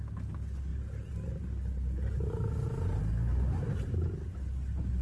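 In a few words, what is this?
big cat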